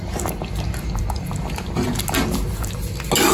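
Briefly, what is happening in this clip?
A steel spoon scraping and rubbing against a metal pot while it stirs and presses thick chickpea curry.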